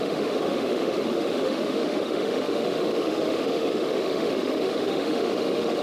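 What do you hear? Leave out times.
Steady drone of a Cessna light aircraft's piston engine and propeller, with rushing airflow, heard from inside the cabin in level flight.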